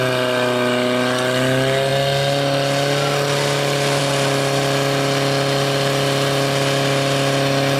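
Portable fire pump engine running steadily at high revs, feeding the hose lines while the nozzles spray water at the targets.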